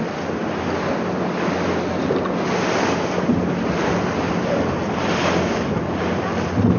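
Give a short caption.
Wind buffeting the microphone over choppy ocean waves on an open zodiac boat, with the outboard motor idling as a low steady hum underneath.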